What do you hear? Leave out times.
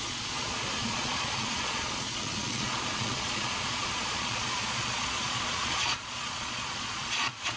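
Air carbon arc gouging torch gouging out the weld on a broken tri-axle trunnion: a loud, hissing rush of compressed air and arc.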